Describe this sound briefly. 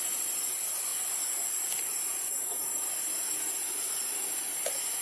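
Steady high-pitched hiss of background ambience.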